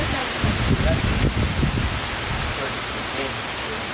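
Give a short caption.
Wind buffeting an outdoor microphone over a steady hiss.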